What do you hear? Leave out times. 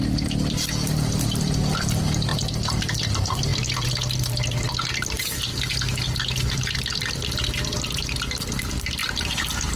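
Blocks of tofu sizzling and crackling in hot cooking oil in a wok.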